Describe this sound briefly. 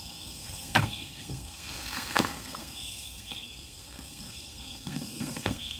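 Hands working partly dried potato starch through a round metal sieve and crumbling damp lumps on a cloth.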